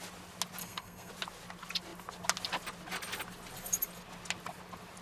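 Scattered light clicks and scrapes of a silicone spatula pressing meat mixture into a thin aluminium foil tray held in a gloved hand.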